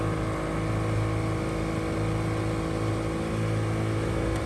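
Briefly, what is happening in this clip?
Outboard motor driving a small aluminium jon boat. It runs steadily.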